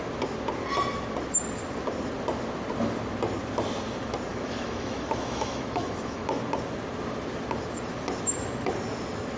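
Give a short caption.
Stylus tapping and clicking on a tablet screen while handwriting words and drawing lines: irregular light clicks, a couple of dozen over the stretch, over a steady background hiss.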